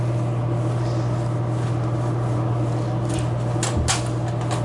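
A rag wiping the metal front of a soda vending machine's vend mechanism: a few quick rubbing strokes in the last couple of seconds, with a knock about four seconds in, over a steady low electrical hum.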